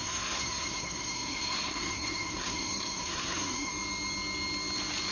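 Clear plastic bag crinkling in a handful of short rustles as dried swiftlet nests are handled inside it, over a steady background hum made of several constant tones.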